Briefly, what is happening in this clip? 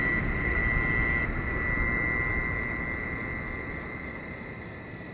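Film soundtrack drone: a low rumble under thin, sustained high tones.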